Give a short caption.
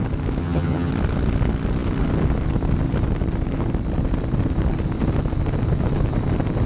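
2001 Harley-Davidson Softail Deuce's 88-cubic-inch V-twin running at a steady pace through Vance & Hines baffles while riding on a road, mixed with wind rush on the microphone.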